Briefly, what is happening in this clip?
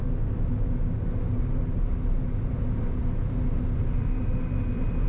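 Combine harvester running steadily while picking corn, its engine and machinery heard from inside the cab as a loud, constant drone.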